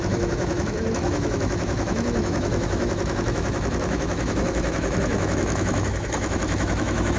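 Multi-needle commercial embroidery machine stitching at speed, about 650 stitches a minute: a fast, even rattle of needle strokes.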